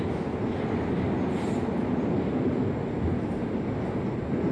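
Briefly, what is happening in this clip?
Moscow metro train of the Moskva-2020 type running through a tunnel, heard from inside the car: a steady, loud rumble of wheels on rail and running gear, swelling now and then.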